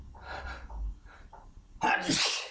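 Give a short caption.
A person's short, sharp breaths building up.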